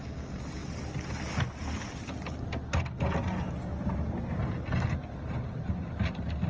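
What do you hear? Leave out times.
Kubota SVL97-2 compact track loader's diesel engine running steadily under load as it pushes dirt and rock.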